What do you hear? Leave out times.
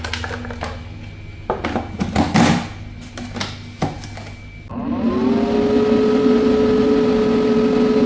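A few knocks and clicks of plastic parts being handled.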